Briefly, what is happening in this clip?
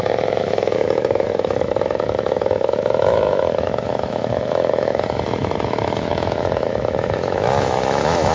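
New West 628 chainsaw with a 26-inch bar.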